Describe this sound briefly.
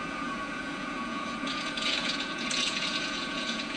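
Handling noise.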